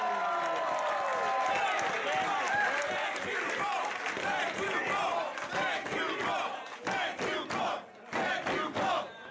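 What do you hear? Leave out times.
Pro wrestling crowd shouting and cheering for the winner of the match, many voices at once.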